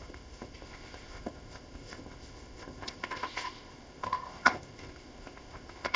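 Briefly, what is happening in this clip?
Screws being undone by hand with a screwdriver from a plastic casing: faint scattered clicks and scrapes.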